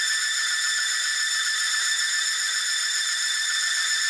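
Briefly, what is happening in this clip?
Oil-film friction test machine running, its motor-driven roller rubbing on a metal test sample in hot 10W-40 oil with a loud, steady high-pitched squeal.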